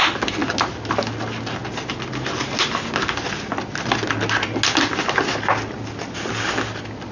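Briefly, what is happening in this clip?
Magazine pages being folded and flattened by hand: paper rustling and crinkling, with sharp crackles at irregular moments.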